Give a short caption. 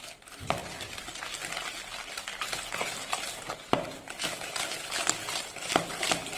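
Hand wire whisk beating softened butter and powdered sugar in a plastic bowl: steady, irregular scraping with many light clicks as the wires knock against the bowl, a few louder knocks among them.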